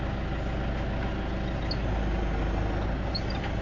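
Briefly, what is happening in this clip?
Caterpillar backhoe loader's diesel engine running steadily, heard from inside the operator's cab.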